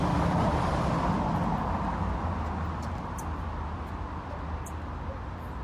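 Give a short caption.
Street traffic noise.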